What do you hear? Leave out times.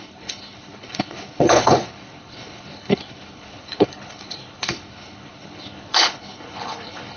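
Tools and small metal parts being handled on a workbench: irregular clicks and clinks.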